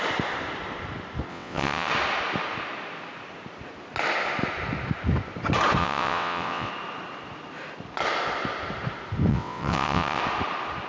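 Badminton racket strokes on a shuttlecock, slowed down in slow-motion playback: about seven sharp thwacks roughly every two seconds, each trailing off in a long drawn-out ring, as shuttles are fed and hit with a wrist-flick smash.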